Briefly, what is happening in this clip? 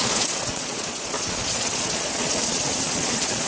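Rain from a thunderstorm falling steadily, an even hiss with a few sharper drop hits close by.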